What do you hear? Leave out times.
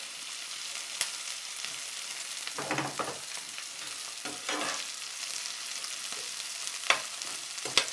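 Onions and green peppers sizzling in oil in a nonstick frying pan, stirred with a perforated metal skimmer that scrapes and taps against the pan now and then.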